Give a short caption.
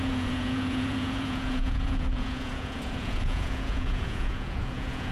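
Claas Lexion combine harvester running under load as it cuts barley: a steady drone of engine and machinery.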